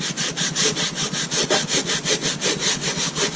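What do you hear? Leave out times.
A hand-held abrasive pad rubbing rust and old paint off a tin box lid in quick back-and-forth strokes, a steady scratchy scraping.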